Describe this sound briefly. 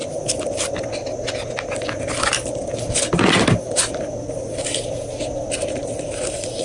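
Glossy slime being kneaded and stretched by hand: scattered sticky clicks and crackles, with a few louder pops from air bubbles squeezed out.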